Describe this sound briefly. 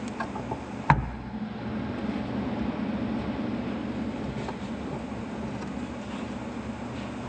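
Pliers clicking and scraping against the rusty steel control-lever linkage of a Clark forklift as its pins are worked loose: a few sharp metal clicks over a steady low hum.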